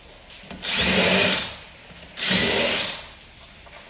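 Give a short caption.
DeWalt 20V XR cordless hammer drill boring a series of short holes into pine boards.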